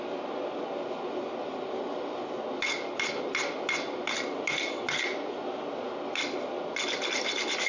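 Hand hammer blows on a white-hot damascus billet on the anvil, each with a short metallic ring: about seven steady blows, a lone one a second later, then a quick flurry of lighter taps near the end. This is forge welding at welding heat to close a spot where the billet's layers were separating, over a steady background rush.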